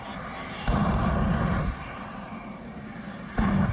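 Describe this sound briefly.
Jet engine mounted on a pickup truck running steadily, with three sudden loud bursts as it shoots out flame.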